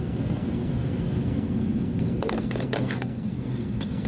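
A steady low hum, with a quick run of clicks and plastic rattles about two and a half seconds in and two more near the end, from a phone and its packaging being handled on a store counter.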